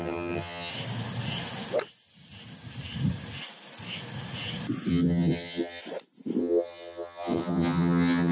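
Golf club striking the ball three times, sharp cracks a few seconds apart, the later two from full iron swings. Steady insect chirring runs underneath, with low wind noise.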